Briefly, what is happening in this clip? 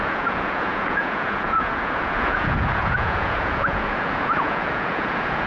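Steady rush of falling water from a waterfall.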